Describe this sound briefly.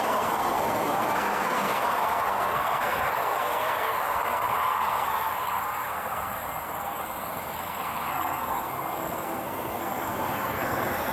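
Heavy trucks and cars passing on a highway: engine and tyre noise swells as each vehicle goes by and eases between them.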